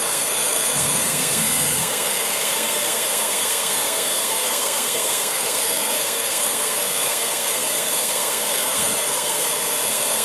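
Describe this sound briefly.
Pratt & Whitney PW500-series turbofans of Cessna Citation business jets running with a steady loud jet whine.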